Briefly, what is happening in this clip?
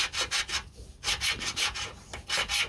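Valve lapping by hand on a lawnmower engine.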